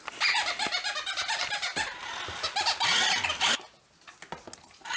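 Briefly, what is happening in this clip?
Electric motor of a toy radio-controlled car whining as it runs, in several stretches with short stops and one long run, its pitch dipping and rising with the throttle.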